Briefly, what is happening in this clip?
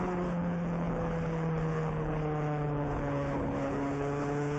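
Ferrari F430 GT's V8 engine heard at full race pace from inside the cockpit, very loud.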